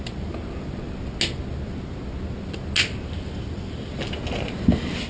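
Two sharp clicks about a second and a half apart, then a few faint ticks, as a Daiwa Ryoga baitcasting reel is handled.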